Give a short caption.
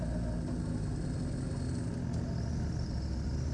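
Motorcycle engine running steadily at low road speed.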